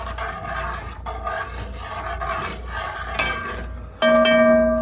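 A metal spoon stirring and scraping vegetables sautéing in a metal pot, with a light sizzle. About four seconds in, the spoon is knocked twice against the pot, which rings out and slowly fades.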